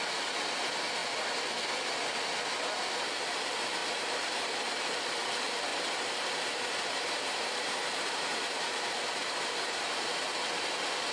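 Steady, even rushing noise with a faint hum underneath, like air-handling machinery; it does not change.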